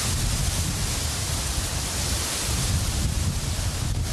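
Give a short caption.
Wind gusting through Korean silver grass (eulalia), the dry stems and plumes rustling together as a dense hiss over low wind rumble.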